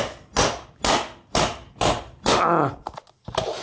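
A running shoe whacking a plastic Agfa VHS cassette against a wooden floor, about two sharp blows a second, six in a row, with a few weaker knocks near the end. The cassette holds up and does not break under the shoe.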